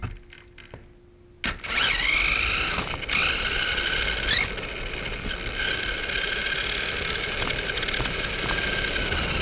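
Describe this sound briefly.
Radio-controlled truck's motor and drivetrain whining as it drives, picked up by a camera mounted on its front. A few knocks and clicks come first.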